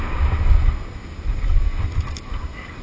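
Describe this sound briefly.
Wind buffeting the microphone of a helmet-mounted action camera as the rider goes round a dirt BMX track, a low rumble that comes and goes in gusts, with a few sharp clicks and knocks.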